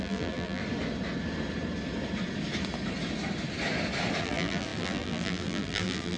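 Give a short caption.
Freight cars of a Norfolk Southern manifest train rolling past: a steady rumble of steel wheels on rail with a quick, continuous clickety-clack of wheels over rail joints.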